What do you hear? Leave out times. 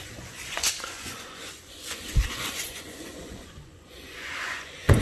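Handling noises on a wooden bench: a few light clicks and knocks.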